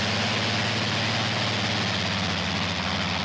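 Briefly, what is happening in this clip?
Modified pulling tractor's engine running at full throttle, loud and steady, as it hauls the weight-transfer sled down the dirt track.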